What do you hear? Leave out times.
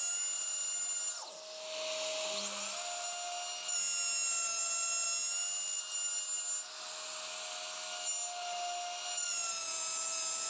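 Plunge router with a 9 mm bit cutting a slot in an oak fence in shallow passes of about an eighth of an inch.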